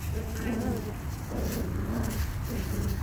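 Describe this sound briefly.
Cavalier King Charles Spaniel puppies whimpering and yipping as they play-fight.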